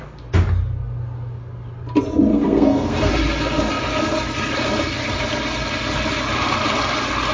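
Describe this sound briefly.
Commercial toilet flushing.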